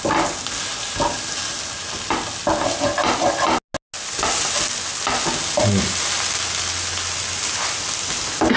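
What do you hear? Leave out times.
Chopped okra sautéing in a pan.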